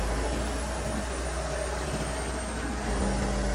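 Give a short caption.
Kobelko SK200 excavator's diesel engine running steadily under hydraulic load as the boom and arm move, heard from the operator's cab.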